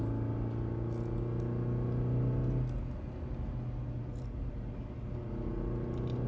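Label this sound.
car engine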